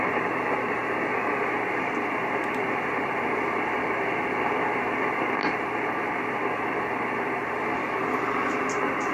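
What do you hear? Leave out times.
Steady hiss and static from a Kenwood TS-950SDX HF receiver on an open 11.330 MHz upper-sideband aeronautical channel with nobody transmitting.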